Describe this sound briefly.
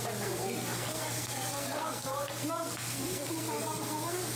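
Pupusas sizzling on a large flat-top griddle: a steady, even hiss throughout, with voices in the background and a low steady hum.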